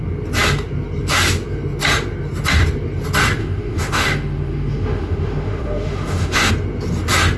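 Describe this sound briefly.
Kitchen knife chopping tomatoes on a wooden chopping board.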